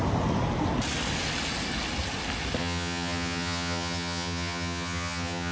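A minivan passing close, its engine and tyres rumbling. About a second in, the sound cuts to the steady hiss of a rain-wet street.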